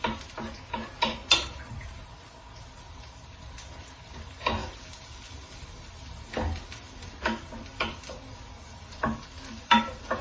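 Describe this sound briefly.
Wooden spoon stirring and knocking against a metal frying pan at irregular intervals, over a faint sizzle of chopped herbs and spices frying in oil.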